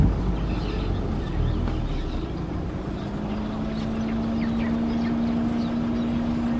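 Insect shrilling in pulses about once a second, with a few faint bird chirps. Two soft thumps come right at the start, and a steady low hum sets in about halfway through.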